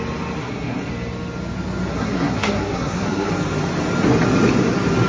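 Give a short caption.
Diesel wheel loader working: its engine runs under load, with a high hydraulic whine that rises and falls as the bucket works. A few sharp clanks.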